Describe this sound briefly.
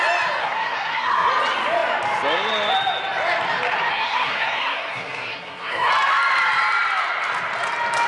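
Youth volleyball rally on a hardwood gym court: the ball is struck and bounces on the floor, with players and spectators repeatedly shouting and cheering in a large echoing hall.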